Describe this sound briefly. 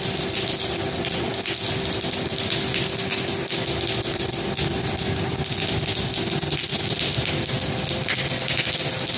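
Rainwater leaking through the concrete ceiling and splashing onto a flooded floor: a steady watery rush broken by many sharp drips and splatters.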